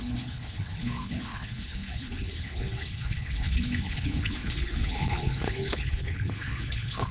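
Steady rushing hiss of grain pouring down into a truck. A few sharp clicks come through in the second half.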